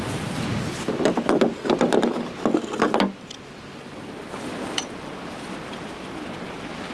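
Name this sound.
spring clamp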